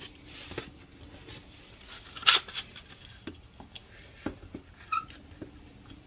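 Blue one-handed trigger bar clamps being fitted and tightened on a glued wooden block: scattered light clicks and knocks of the ratchet trigger and clamp bars against the wood, the sharpest click about two seconds in. A brief high squeak about four and a half seconds in.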